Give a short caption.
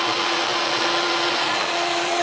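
Plunge router with a one-inch ultra shear bit starts up and runs at a steady high whine, set to speed five, while taking a half-millimetre surfacing pass across a butcher block.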